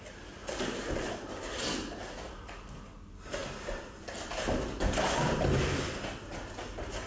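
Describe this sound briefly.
Bare feet scuffing and stepping on foam grappling mats as two grapplers circle and one drops low to shoot for a takedown.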